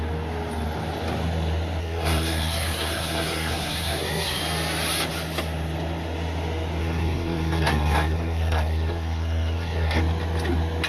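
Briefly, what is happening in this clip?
Bobcat S300 skid steer's diesel engine running steadily under hydraulic load as it works a GSR-55 grapple saw.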